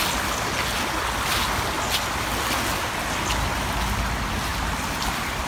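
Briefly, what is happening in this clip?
Steady rushing of a swollen, fast-flowing muddy river, with a few faint footsteps on leaf litter.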